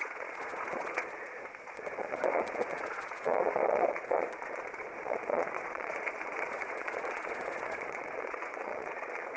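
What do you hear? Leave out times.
Mountain bike rolling down a rough, rutted dirt trail: a steady rumble of tyres on loose dirt and stones with the bike rattling, and a few sharp knocks over bumps.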